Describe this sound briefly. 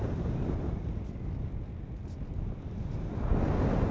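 Airflow rushing over the microphone of a GoPro mounted on a Sky Eye RC FPV plane in flight, a steady roar that swells louder a few times.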